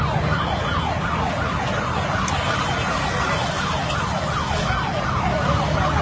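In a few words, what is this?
police siren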